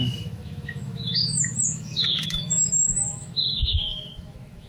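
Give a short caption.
Small birds chirping again and again in short, high calls, with scattered low thuds.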